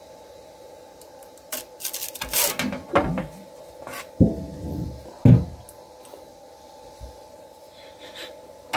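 A metal print plate being handled on a 3D printer bed as it is lifted off and turned over: scraping and rubbing of the sheet, then one sharp clack just before five and a half seconds in as it is set down, and a small click near the end.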